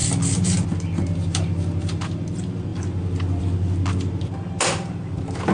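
A cloth rubbing over engine parts in quick strokes, then a hand trigger spray bottle squirting a water and rubbing-alcohol mix, once sharply about four and a half seconds in, with a few light clicks. A steady low hum runs underneath.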